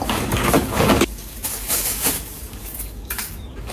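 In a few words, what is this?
bag rustling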